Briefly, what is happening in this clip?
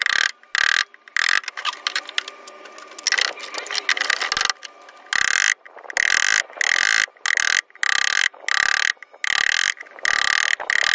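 Woodworking tool noise on wood during assembly, chopped into many short pieces that cut in and out abruptly, with a steady high tone running through them.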